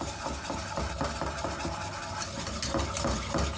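Wire whisk beaten fast through thickening custard in a metal saucepan, its wires clicking and scraping against the pot in quick repeated strokes that grow louder near the end.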